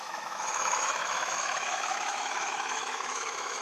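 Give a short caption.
Class 37 diesel locomotive sound from an ESU LokSound hi-fi DCC sound decoder, played through a model locomotive's small speaker as it runs: a simulated English Electric diesel engine working under power.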